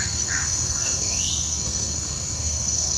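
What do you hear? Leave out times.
Pine forest ambience: a continuous high-pitched insect drone, with short rising bird chirps scattered throughout.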